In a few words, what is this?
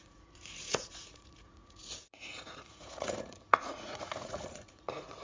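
knife chopping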